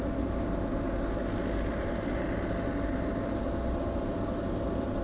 Poznan, Sobieskiego housing complex - steam vent
(binaural recording) standing on a corner of a service complex. hard to the left a sound of a steam vent. the hum of the vent is cut of on the right side as I stood right on the corner of the building, half of my head exposed to the vent, half not. behind a wall is a dry cleaning service. on the right side you can hear gentle crackles of the wall being shaken by the cleaning machines. (roland r-07 + luhd PM-01 bins)
wielkopolskie, Polska